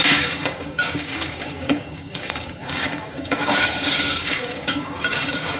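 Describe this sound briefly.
A kitchen utensil clinking and scraping against a dish while syrup-soaked fried bread slices are turned in thick sugar syrup.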